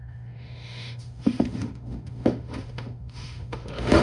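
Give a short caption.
Power drill turning a reamer stuck in a carburetor's throttle-shaft bore, amid clicks and knocks of metal tools.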